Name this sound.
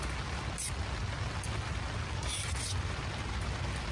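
ambient noise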